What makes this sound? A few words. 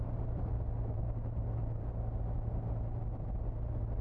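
motorcycle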